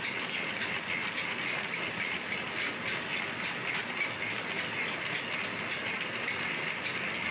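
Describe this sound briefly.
Pillar drill running with its twist bit cutting into a toothed steel bar: a steady, loud metal-cutting noise as the bit bores through the steel.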